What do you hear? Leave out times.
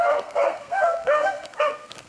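Several beagles baying on a rabbit's track, running a line through the brush.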